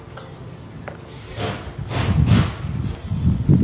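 Wind buffeting the microphone: a low, irregular rumble that starts about one and a half seconds in and grows louder, with a few sharper gusts.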